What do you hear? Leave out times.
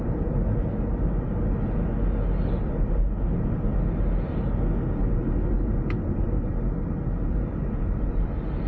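Steady road and tyre noise of a car driving at speed, with engine rumble in the low end and an even level throughout.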